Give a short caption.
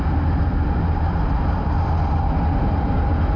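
Motorcycle riding at a steady cruise: the engine's even low rumble mixed with wind and road rush, holding constant with no change in revs.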